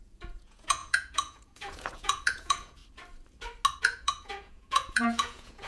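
Small hand percussion struck in light, irregular taps, several a second, each with a short ringing note; a few short low notes join in near the end.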